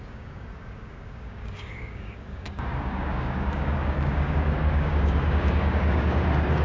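Road traffic: a low vehicle rumble that jumps in level about two and a half seconds in and then swells into a loud, low engine drone that keeps growing as a vehicle comes closer.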